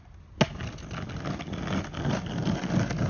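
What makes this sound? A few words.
skateboard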